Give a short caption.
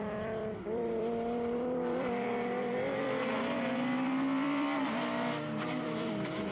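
Peugeot 208 R2 rally car's 1.6-litre four-cylinder engine revving hard, its pitch climbing and falling again and again with gear changes and lifts.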